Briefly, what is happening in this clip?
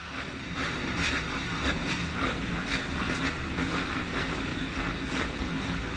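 A line of motocross dirt bikes at the starting gate, engines running with uneven throttle blips.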